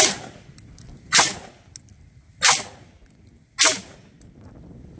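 Four single shots from a short semi-automatic carbine, fired at an even pace about a second and a quarter apart.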